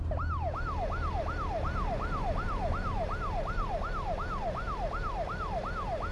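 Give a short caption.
Police car siren in a fast wail.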